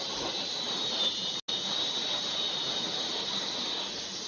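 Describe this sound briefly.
Corded electric polisher with a pad spinning and grinding against the painted steel side of a cabinet to strip the old paint: a steady motor whine over a rough rubbing hiss.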